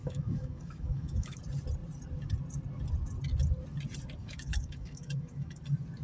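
Low engine and road rumble inside the cabin of an Opel Meriva driving slowly, with irregular light clicks and ticks over it, about three or four a second.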